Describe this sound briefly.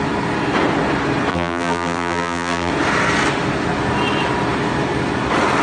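Woodmaster 2.5D CNC machining centre running, with a steady hum of motors and pump.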